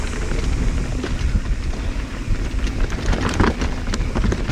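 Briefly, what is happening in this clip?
Mountain bike descending a dirt trail: tyres crackling over dirt and stones, with many small clicks and rattles from the bike and a steady low rumble of wind on the microphone.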